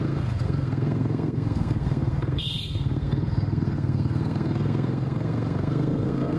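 Motorcycle engine running steadily while riding, with one brief high-pitched sound about two and a half seconds in.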